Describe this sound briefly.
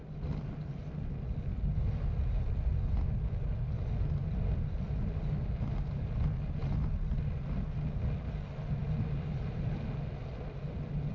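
Ride noise from a GoPro mounted on a moving bicycle: a steady low rumble and hum of tyres on tarmac and frame vibration, with a few small clicks and rattles now and then.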